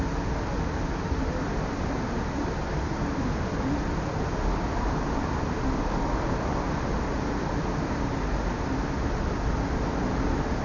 after a couple of hot days, it started to rain
The Hague, The Netherlands, 10 July 2010